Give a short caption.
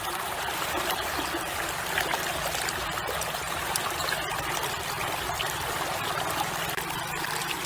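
Shallow stream of water spilling over a small drop, a steady flowing and trickling sound.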